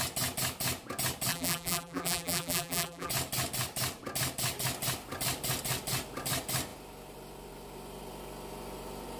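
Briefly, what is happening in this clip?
Velcro punching and cutting machine working.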